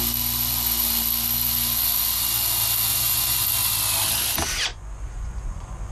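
Makita cordless drill boring a quarter-inch hole through plain scrap metal, running steadily with a high whine until it stops suddenly about three-quarters of the way through, once the hole is through. A couple of sharp clicks near the end.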